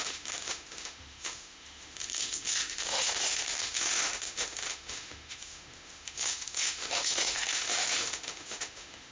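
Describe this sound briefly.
Foil trading-card pack wrappers being torn open and crinkled, in irregular bursts of rustling.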